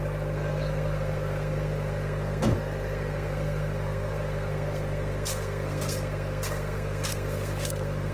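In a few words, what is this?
car engine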